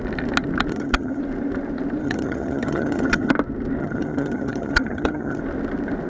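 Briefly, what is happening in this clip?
Bicycle riding along a path: a steady hum of tyres and wind.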